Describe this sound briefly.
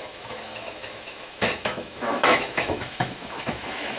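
Dishes and kitchenware being handled: five or six separate knocks and clinks at uneven intervals.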